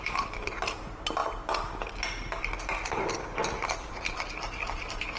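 Metal spoon stirring a fish-sauce and spice marinade in a small ceramic bowl, clinking and scraping against the bowl in quick, irregular strokes.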